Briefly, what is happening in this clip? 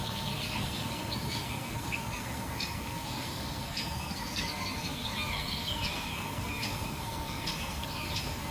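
Early-morning chorus of songbirds: many overlapping chirps, trills and whistles all through, over a steady low background rumble and a faint steady tone.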